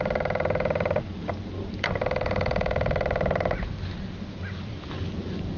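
An animal's call: two loud, fast-pulsing buzzy trills, the first lasting about a second and the second about a second and a half, with a sharp click just before the second.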